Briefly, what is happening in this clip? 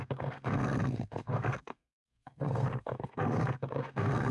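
Agitated dog growling.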